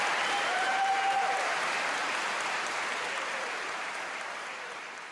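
Audience applauding, fading out over the last few seconds.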